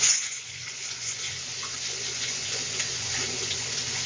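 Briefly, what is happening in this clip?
Diced pumpkin frying in hot mustard oil in an aluminium kadai.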